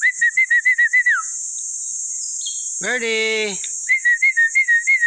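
Two runs of quick, evenly spaced whistled notes, about six a second on one pitch, with a long drawn-out voice call between them, whistled to call a pet bird over. A steady high buzz of insects runs underneath.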